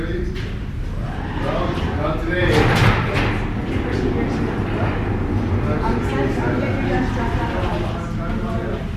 Calgary +15 5th Ave SW bridge
sound of the bridge on the +15 walkway Calgary
Alberta, Canada